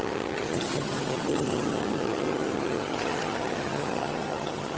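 Karateka performing a kata in a reverberant sports hall: a steady din of hall noise, broken by three sharp snaps from the strikes and stamps, the last about three seconds in.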